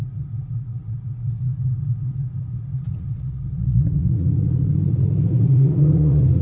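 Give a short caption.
Ford Mustang GT's 5.0-litre V8 with a loud exhaust, heard from inside the cabin. It idles with a steady, pulsing rumble.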